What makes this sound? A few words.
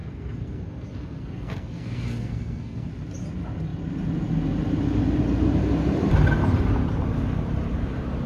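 car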